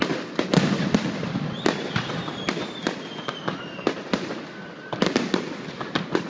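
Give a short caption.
Aerial fireworks display.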